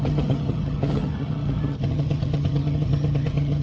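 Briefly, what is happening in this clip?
Trials motorcycle engine running at low revs as the bike is worked slowly up a rocky climb, with two sharp throttle blips.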